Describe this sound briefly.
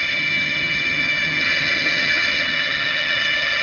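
Underwater, the electric thrusters of the Atlantis tourist submarine give a steady high whine of several pitches that holds without break.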